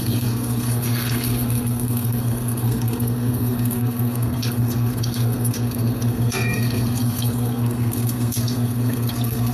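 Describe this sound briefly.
Battered onion rings frying in hot oil in a cast-iron skillet: a steady sizzle with scattered pops and crackles, and now and then a sharp click of metal tongs against the pan. A steady low hum runs underneath.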